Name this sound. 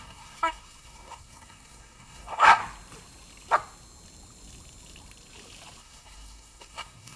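dog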